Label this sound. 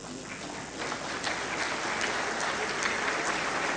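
applause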